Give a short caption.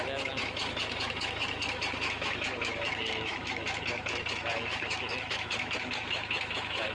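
A tractor's diesel engine running steadily with a rapid, even pulse, driving the well's pump through a pipe from the well.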